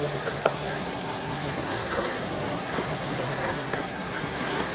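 Steady wash of the sea with wind, and a faint low hum underneath.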